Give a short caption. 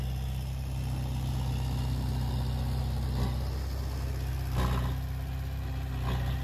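Dump truck's diesel engine running steadily.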